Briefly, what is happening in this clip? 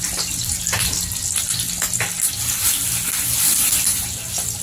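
Pork belly slices sizzling in a grill pan: a steady hiss with scattered spitting pops of fat.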